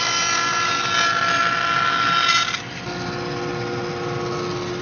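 Laguna bandsaw ripping a small wooden pencil blank in half. The cut ends about three seconds in, and the saw keeps running more quietly with a steady hum.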